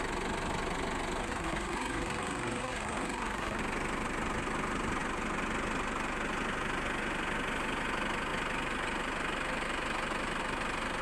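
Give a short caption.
Four-wheel-drive tractor's diesel engine running steadily at idle, heard close up.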